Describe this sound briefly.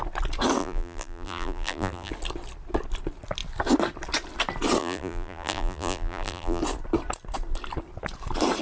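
Close-up mouth sounds of a person eating a saucy braised chicken head: irregular chewing, biting and sucking noises, one after another.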